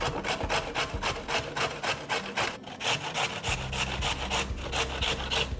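A carrot being grated on a metal box grater: rapid, even scraping strokes, about four a second, that stop shortly before the end. A single sharp knock comes at the very start.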